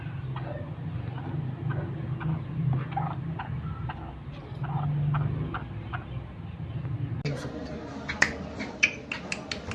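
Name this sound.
clicks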